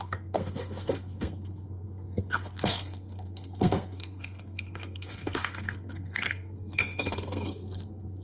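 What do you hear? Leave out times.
Plastic supplement containers handled on a countertop: lids clicking, bottles knocked and set down, and small hard pieces clattering as they are shaken out, in irregular sharp clicks and short rattles. A steady low hum runs underneath.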